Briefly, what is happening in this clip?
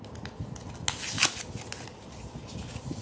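Handling noise from a plastic handheld gimbal being turned over in the hand and set down: a few light clicks.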